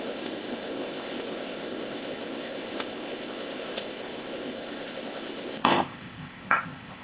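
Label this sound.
dishes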